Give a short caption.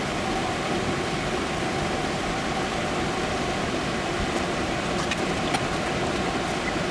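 Tempura deep-frying in a pot of hot oil, a steady sizzle.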